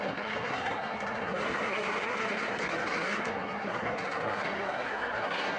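Steel wheels of freight tank cars rolling slowly past on the rail at walking speed: a steady rolling noise with occasional sharp clicks, growing louder about one and a half seconds in.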